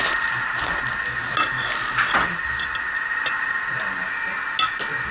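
Kitchen knife slicing through a baked Leberkäse's crust, with two sharp clicks as the blade strikes the ceramic plate, about one and a half seconds in and near the end.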